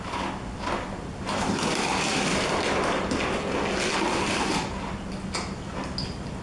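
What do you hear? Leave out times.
Handling noises on a tabletop: rustling and shuffling.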